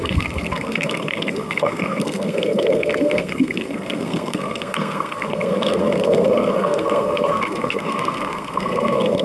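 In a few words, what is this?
water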